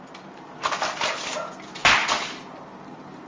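A freezer being opened and rummaged: a run of clicks and rustling about half a second in, then one loud knock a second later.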